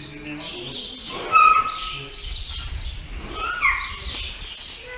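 Small birds chirping in a few short calls, the loudest about one and a half seconds in and another near four seconds.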